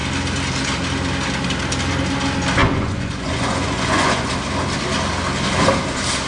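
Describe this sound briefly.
Demolition excavator's diesel engine running steadily while its bucket tears into and crushes the building, with crunching debris and several sharp cracks and bangs of breaking material.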